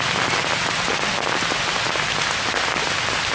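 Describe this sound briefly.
Steady rain falling on forest foliage, a continuous patter with many individual drops ticking.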